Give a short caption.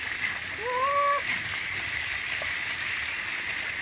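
Fast water rushing steadily down a narrow rock channel and churning around a person sitting in it, a small cascade pouring into a natural stone pool.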